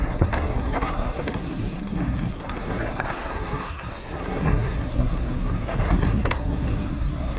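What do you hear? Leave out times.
Mountain bike riding down a dirt singletrack: tyres rolling and crackling over dirt and stones, with the bike rattling over the bumps and wind on the helmet camera's microphone.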